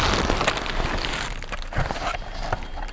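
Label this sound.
plastic wrapping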